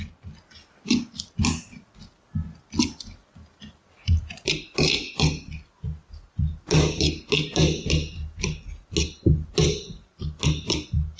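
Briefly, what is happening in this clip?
Metal fork tapping and scraping against a plate while mixing rolled oats with raw egg: a run of irregular clicks with soft thuds, in short clusters with brief pauses.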